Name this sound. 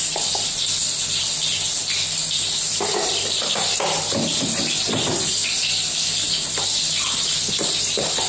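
mortar and pestle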